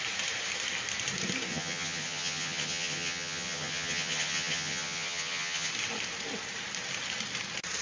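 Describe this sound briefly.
Model of the 4449 Daylight steam locomotive and its passenger cars running on layout track.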